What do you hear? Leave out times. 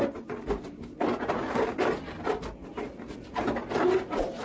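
Hands handling an inflated rubber balloon and a thin string: irregular rubbing, rustling and light taps.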